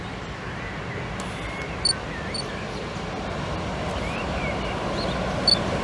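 An approaching freight train hauled by two Siemens Vectron electric locomotives, a low rumble of wheels on rail that grows steadily louder. Birds chirp over it, with a few short, sharp high calls.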